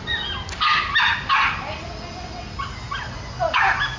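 Dog barking: three quick barks about a second in, then one more near the end.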